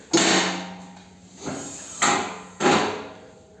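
Welded steel-tube hood frame of a homemade minitractor, hinged on a gas strut, being worked by hand: three sharp metallic clanks that ring out briefly, the last two close together. With the strut mounted upside down, the hood is said no longer to bounce.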